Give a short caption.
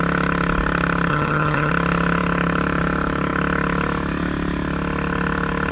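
Honda XRE 300's single-cylinder engine running steadily under way on a dirt road.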